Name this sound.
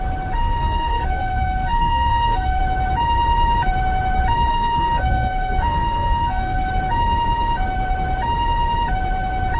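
ambulance siren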